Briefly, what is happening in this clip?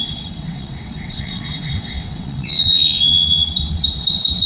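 Songbirds singing in spring woodland, many overlapping high chirps and trills.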